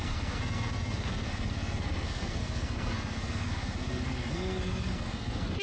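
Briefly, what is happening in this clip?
Bajaj Pulsar N250's single-cylinder engine running at low revs as the motorcycle is ridden slowly.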